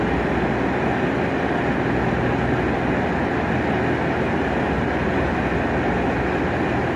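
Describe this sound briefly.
Diesel railcar idling while stopped, a steady running hum with a faint whine.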